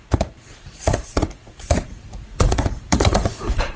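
Typing on a computer keyboard: about ten irregular, uneven keystrokes as a word is typed into a form field.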